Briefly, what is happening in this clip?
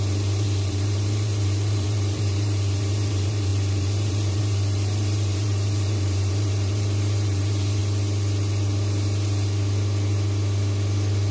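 Shoe finishing machine running steadily with a strong low motor hum, its sanding wheel grinding a wooden block held against it to cut an angle; the grinding hiss swells and eases a few times as the wood is pressed on.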